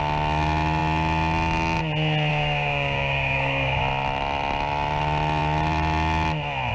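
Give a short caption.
Yamaha YZ450F's 450 cc single-cylinder four-stroke engine at racing revs, heard onboard.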